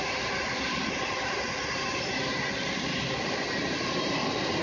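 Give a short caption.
An intermodal container freight train passing close by.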